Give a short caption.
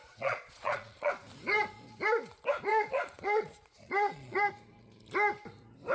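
Hunting dog baying at wild boar.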